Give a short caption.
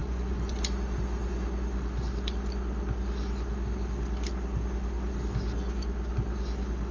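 Knife blade drawn in repeated light strokes across a leather strop loaded with 0.25 micron diamond paste, giving faint scraping swishes over a steady low hum.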